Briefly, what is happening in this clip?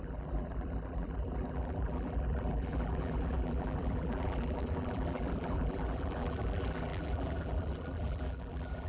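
A string of BNSF diesel locomotives approaching and rolling past close by, their engines a steady low hum over the rumble of wheels on the rails.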